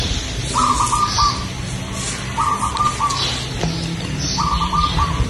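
A bird calling: a short stuttering phrase of notes on one pitch, repeated three times about two seconds apart, over a low steady hum.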